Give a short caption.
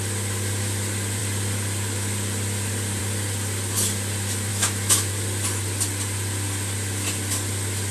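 Cumin seeds frying in hot oil in an iron kadhai, giving scattered faint crackles, over a loud steady low hum.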